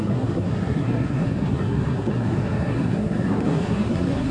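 Steady rumble of a motorcycle on the move: the engine running with wind buffeting the microphone.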